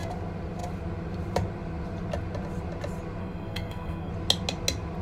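Sporadic light clicks and taps of a wooden spatula and a metal pot against a blender jar as cooked carrot slices are scraped in, with a quick cluster of sharper taps near the end.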